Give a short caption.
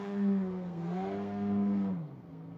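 Rebuilt DA-120 twin-cylinder two-stroke gas engine, with a canister exhaust and a Falcon propeller, on an aerobatic RC Extra in flight. It is throttled up and down: three long bursts rise in pitch, hold and fall away.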